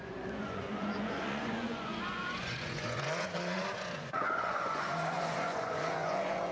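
Lancia Stratos rally car spinning on tarmac, its tyres squealing in a wavering pitch while the engine revs up and down. About two-thirds of the way in, after a cut, another rally car's engine runs hard with a steadier tyre squeal.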